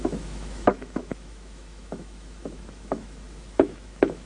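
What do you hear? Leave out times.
Quick footsteps on a hard floor.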